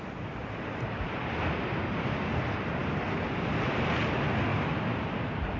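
Sea surf washing onto a beach: a loud, steady rush of breaking waves that swells through the middle and eases near the end, with wind rumbling on the microphone underneath.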